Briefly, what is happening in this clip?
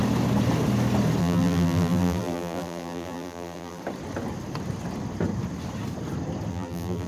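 Boat's outboard motor running steadily under way with a low, even hum.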